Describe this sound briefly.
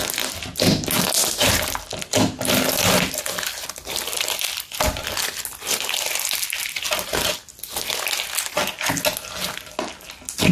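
Crunchy bead-filled slime being kneaded and squeezed by hand, giving dense, irregular crackling and popping.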